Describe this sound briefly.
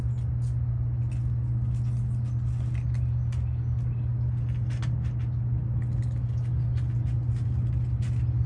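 Cats eating, their chewing and bowl-nudging making irregular small clicks and crunches, over a steady low hum. A few faint bird chirps come in now and then.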